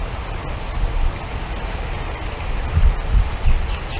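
Outdoor background noise: low wind rumble on the microphone that swells twice about two and a half seconds in, with a few faint high chirps near the end.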